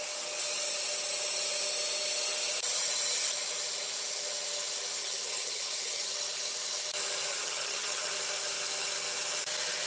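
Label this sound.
band saw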